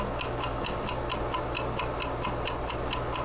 Sound effects > Objects / House appliances
CLOCKTick-Blue Snowball Microphone Timer Ticking Nicholas Judy TDC
A timer ticking.
Blue-brand, Blue-Snowball, cooking, egg, tick, timer